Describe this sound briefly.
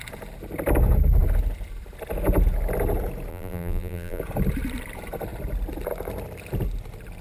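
Water sloshing and knocking against the underside of a kayak, heard muffled and low through a GoPro's sealed dive housing.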